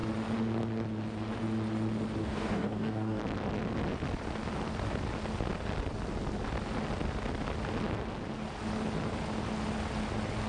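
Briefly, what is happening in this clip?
DJI F550 hexacopter's motors and propellers humming steadily in flight, heard from its onboard camera, with wind rushing over the microphone.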